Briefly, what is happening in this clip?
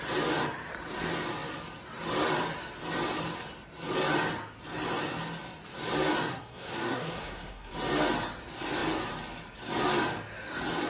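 A woman's heavy, rasping breaths in time with barbell split squats.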